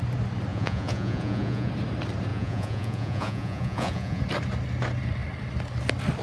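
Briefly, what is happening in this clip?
A steady low motor hum.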